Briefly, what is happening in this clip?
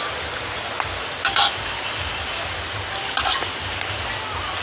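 Scattered sharp clicks and light knocks from a steel plate of chicken legs being handled.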